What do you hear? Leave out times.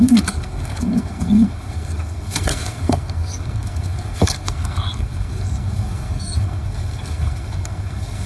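Domestic pigeons in a nest box.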